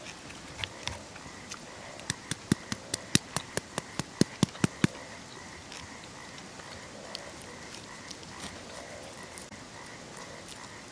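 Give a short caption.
Knife chopping food against a hard surface: a few cuts.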